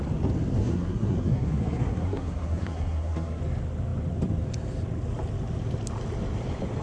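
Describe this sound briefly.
Wind buffeting the microphone over open harbour water, with a steady low hum underneath and a few small ticks.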